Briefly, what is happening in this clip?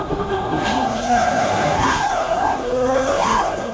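5-inch FPV freestyle quadcopter's brushless motors and propellers whining, heard from the onboard camera. The pitch swoops up and down with each throttle punch.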